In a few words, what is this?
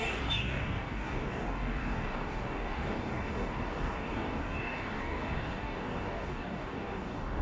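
traffic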